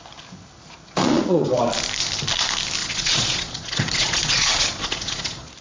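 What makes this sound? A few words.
plastic wrapper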